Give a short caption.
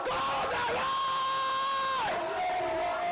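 A man's loud wordless cry into a microphone.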